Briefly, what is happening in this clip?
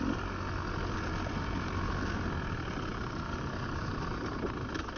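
Enduro motorcycle engine running steadily at fairly even revs.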